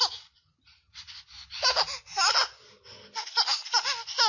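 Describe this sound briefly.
A baby laughing in short repeated bursts of high-pitched giggles, with brief pauses between them.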